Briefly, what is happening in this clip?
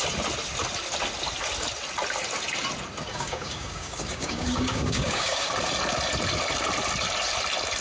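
Milk running from a feeding hose into a stainless-steel calf bowl, a steady trickling and splashing.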